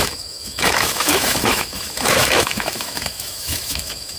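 Irregular crunching and rustling of forest undergrowth or dry leaf litter, loudest about two seconds in, over a steady high drone of insects.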